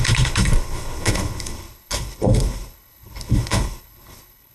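Typing on a computer keyboard: a quick run of key clicks, then a few separate, heavier taps.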